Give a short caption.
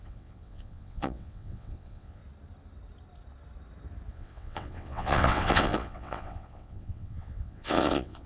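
Clicks and clunks from the rear doors of a wheelchair-accessible van being worked, over a steady low rumble.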